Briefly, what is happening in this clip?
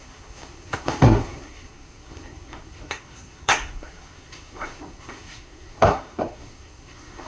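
Plastic containers and bottles being moved about in a kitchen cupboard: scattered knocks and clatters.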